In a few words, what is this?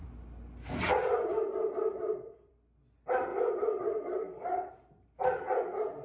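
dog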